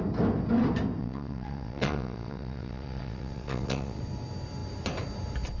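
A handful of sharp metal clanks and knocks over a steady low rumble.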